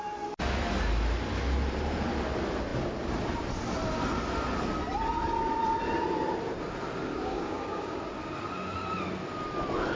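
Steel roller coaster (the Incredible Hulk Coaster) running: a steady, loud rumbling roar of the train on its track that starts abruptly about half a second in. A few faint, held high tones sound over it in the middle.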